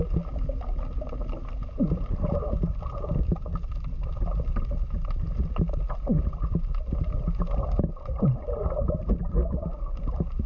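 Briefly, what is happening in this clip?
Muffled underwater sound picked up by a submerged camera: a steady low rumble of moving water with irregular knocks and gurgles.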